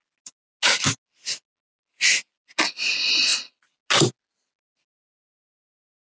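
Oracle cards being handled and sorted: a run of short sharp taps and snaps as cards are picked up, squared in the hand and set down, with a brief slide of card against card about two and a half seconds in.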